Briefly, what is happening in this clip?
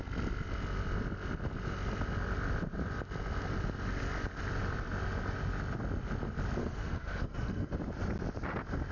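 Steady running of a vehicle's engine with tyre noise on a wet road, heard from the moving vehicle, with wind noise on the microphone.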